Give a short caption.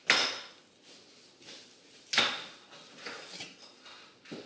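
Bubba Blade fillet knife knocking and scraping against a plastic cutting board while filleting a croaker.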